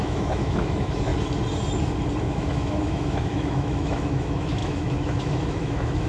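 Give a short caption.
Railroad train cars rolling past at a steady pace over a crossing, wheels clicking irregularly over the rail joints above a steady low rumble.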